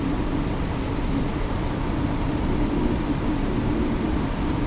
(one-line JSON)
{"title": "Puerto Yartou, Región de Magallanes y de la Antártica Chilena, Chile - storm log - puerto yartou breeze", "date": "2019-03-12 11:09:00", "description": "Light breeze at Poerto Yartou shore, wind SW 2 km/h.\nThe son of Swiss immigrants, Alberto Baeriswyl Pittet was founding in 1908 the first timber venture in this area: the Puerto Yartou factory.", "latitude": "-53.89", "longitude": "-70.14", "altitude": "7", "timezone": "America/Punta_Arenas"}